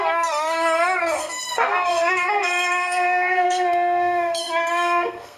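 Large dog "talking" in a run of whining howls: two short calls that rise and fall in pitch, then one long steady howl of nearly three seconds that stops shortly before the end.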